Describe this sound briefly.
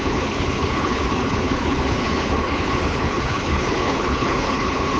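Seibu 6000 series electric train with Hitachi GTO-VVVF traction equipment running, heard from inside the car: a steady rumble of wheels and running gear with a steady high whine over it.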